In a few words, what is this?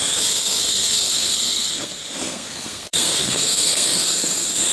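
sleeping pad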